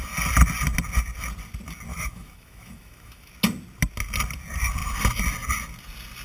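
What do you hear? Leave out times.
Wind rumbling on the microphone, with scattered sharp clacks and knocks as a dinghy's rudder is handled and fitted to its stern fittings.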